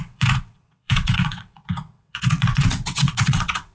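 Typing on a computer keyboard: quick bursts of keystrokes with short pauses, the longest run of keys near the end.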